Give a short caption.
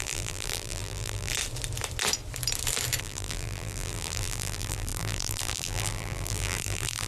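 Irregular rustling, crinkling and sharp little clicks of hands handling a doll and pulling off its glued-on wig, over a steady low hum.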